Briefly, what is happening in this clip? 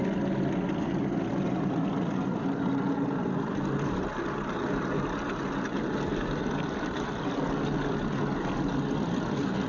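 HengLong M1A2 Abrams RC tank running: a steady, dense engine-like drone mixed with the rattle of its tracks over gravel.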